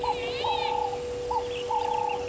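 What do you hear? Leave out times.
Wild animal calls at a waterhole.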